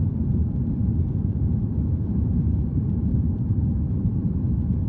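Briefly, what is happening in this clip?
Cabin noise of a Boeing 737-800 climbing after takeoff: the steady, deep sound of its CFM56 turbofan engines and rushing airflow, heard from inside the cabin.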